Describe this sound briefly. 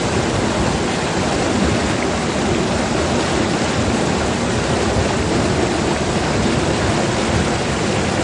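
Mountain stream rushing over rocks in a small cascade, a steady, even rush of water.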